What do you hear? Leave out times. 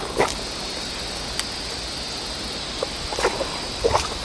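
Footsteps on a dirt and leaf-litter creek bank.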